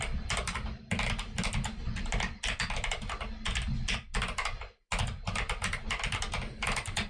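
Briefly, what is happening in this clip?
Fast typing on a custom mechanical keyboard, a YMDK Wings in Arisu layout with Akko Jelly Black linear switches and Akko Neon keycaps: a rapid, continuous stream of keystroke clacks, broken by a few brief pauses.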